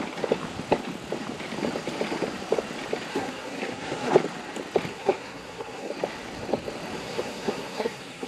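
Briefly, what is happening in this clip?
Nukeproof MegaWatt electric mountain bike riding down a dirt forest trail: tyre noise with frequent clicks and knocks from the bike going over roots and bumps.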